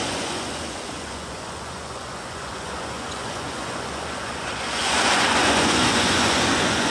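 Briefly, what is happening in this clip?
Sea waves breaking and washing up a pebble beach.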